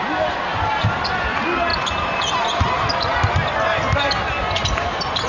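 A basketball being dribbled on a hardwood arena court, with steady low thumps about every half second or so, over the murmur of a large arena crowd. Short high sneaker squeaks come and go.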